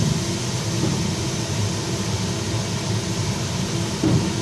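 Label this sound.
stir-frying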